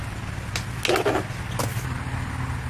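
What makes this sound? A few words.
skateboard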